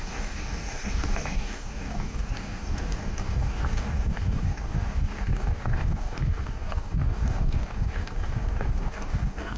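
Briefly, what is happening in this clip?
Mountain bikes rolling along a dirt singletrack trail: tyre rumble with the chain and frame clattering over bumps and roots, and wind buffeting the microphone.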